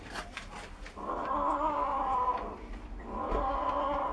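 Domestic cat growling over food it is eating, in two long, drawn-out growls: the first about a second in and the second about three seconds in. A few sharp clicks come before the first growl.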